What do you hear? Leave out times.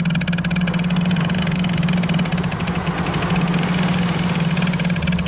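An engine idling steadily, a constant low drone with an even, fast firing rhythm.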